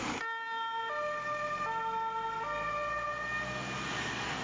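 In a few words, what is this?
fire engine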